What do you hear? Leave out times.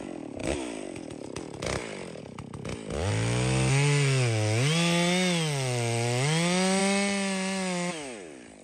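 Petrol chainsaws cutting wood, engine revs rising and falling under load, with scattered knocks and cracks.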